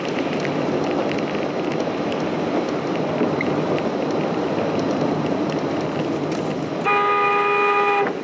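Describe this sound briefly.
Steady road and tyre noise inside a car driving on a wet road.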